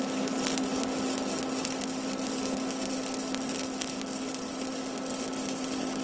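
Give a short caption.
Stick-welding arc burning a 7018 electrode at 120 amps DC: a steady crackling sizzle with a steady hum underneath.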